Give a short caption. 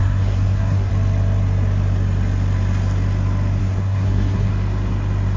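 Diesel engine of an Avant 635 compact articulated loader running at a steady speed, a constant low hum.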